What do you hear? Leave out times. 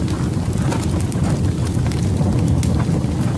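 Charcoal fire burning, with irregular sharp clicks and pops scattered throughout.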